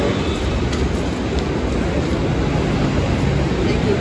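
Steady low rumble of city street traffic, with a faint engine hum rising out of it about three seconds in.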